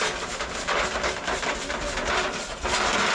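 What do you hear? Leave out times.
Wire brush scrubbing the metal front variator (CVT drive pulley) of a TVS Jupiter 125 scooter over a steel tray, in irregular scratchy strokes, to clean off grime.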